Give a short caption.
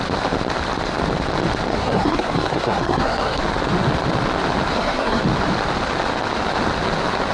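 Heavy rain falling steadily, with close drops pattering on an umbrella overhead and on wet ground and puddles.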